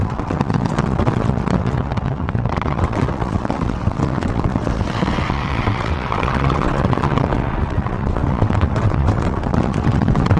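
A fireworks display in full barrage: rapid, continuous crackling of many bursts over a steady low rumble of aerial shells going off.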